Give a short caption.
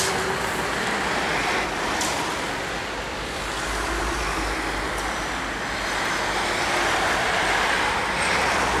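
Trolleybuses and road traffic passing close on a city street.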